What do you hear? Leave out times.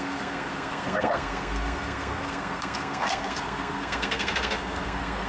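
Steel body panels and hinge pins of a go-kart being handled and fitted.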